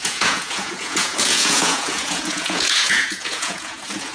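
Clear plastic packaging wrap crinkling and rustling in irregular bursts as it is handled and pulled off a box, loudest about one and a half seconds in.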